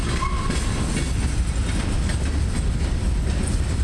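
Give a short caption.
Covered hopper cars of a freight train rolling past: a steady rumble of steel wheels on the rails, with clickety-clack over the rail joints.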